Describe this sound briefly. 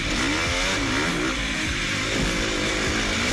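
KTM 450 SX-F single-cylinder four-stroke motocross engine at full race pace, heard close up from the bike. Its pitch climbs and drops over and over as the throttle is worked round the track.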